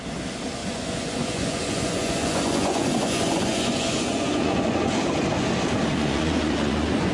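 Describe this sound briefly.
IE 201 Class diesel locomotive.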